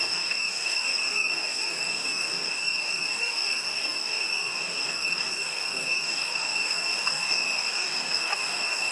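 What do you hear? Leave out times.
Forest insects droning.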